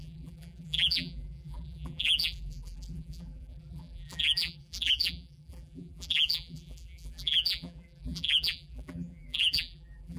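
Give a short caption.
Caged prenjak calling.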